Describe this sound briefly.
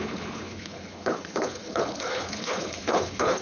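Chopped garlic and green chilies sizzling in hot oil in a karahi, with a spatula stirring and scraping the pan in quick repeated strokes.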